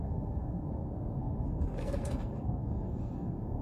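Steady low rumble inside a car cabin, with a short mouth sound about two seconds in as a drink is tasted from a straw.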